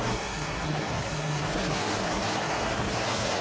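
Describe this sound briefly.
Small waves washing up on a sandy beach.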